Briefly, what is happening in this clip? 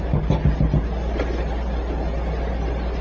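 A pot of water boiling on a portable gas burner, a steady hiss with a low rumble.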